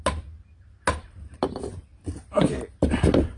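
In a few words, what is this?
hammer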